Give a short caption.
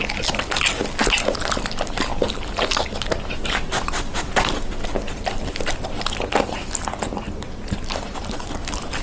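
Two dogs chewing and lip-smacking on pieces of burger patty taken from a hand, close to the microphone.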